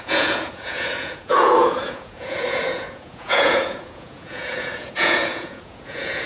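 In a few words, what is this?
breathing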